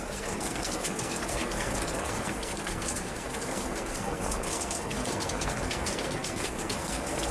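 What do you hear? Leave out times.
Steady rain falling.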